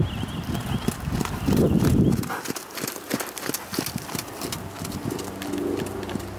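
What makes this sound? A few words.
horse hooves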